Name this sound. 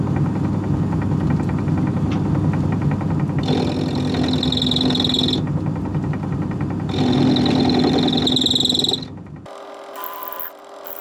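lathe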